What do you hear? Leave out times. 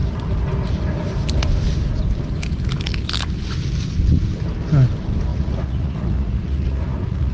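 Grass and wet mud rustling and crunching under a hand clearing the mouth of an eel hole.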